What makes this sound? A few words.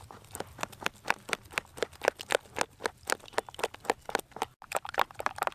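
spoon mixing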